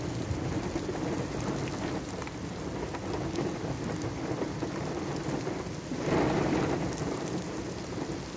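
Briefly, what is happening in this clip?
Heavy monsoon downpour hissing and splashing on pavement, a dense steady rush of rain with a few brief louder surges.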